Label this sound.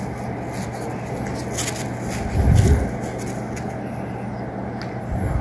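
rustling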